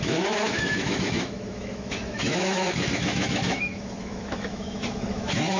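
A motor repeatedly winds up in pitch, about every three seconds, and each wind-up is followed by a loud rushing noise.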